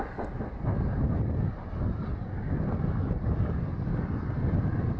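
Southern U class 2-6-0 steam locomotive 31806 working hard uphill with a train, its exhaust beats heard at a distance under heavy wind buffeting on the microphone.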